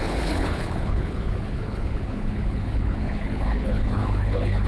Taoyuan - Traffic Noise
In front of the entrance convenience stores, Sony PCM D50 + Soundman OKM II
Taoyuan City, Taoyuan County, Taiwan